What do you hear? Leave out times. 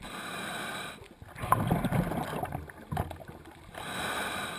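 Scuba diver breathing through a regulator, heard underwater through a camera housing: a hiss on each inhale.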